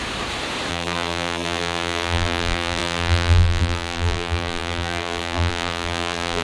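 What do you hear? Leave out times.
Strong storm wind rushing through trees and leaves, a dense steady noise that starts suddenly.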